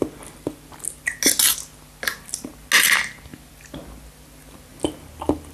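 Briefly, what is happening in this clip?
A person eating khichdi with a spoon, picked up close by a clip-on microphone.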